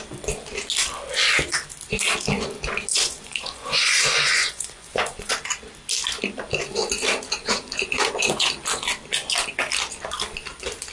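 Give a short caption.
Close-miked eating sounds: wet chewing and mouth smacks on fried chicken and spicy rice cakes.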